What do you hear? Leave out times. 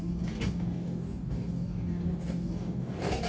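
Supermarket ambience: a steady low hum from the refrigerated cheese cases.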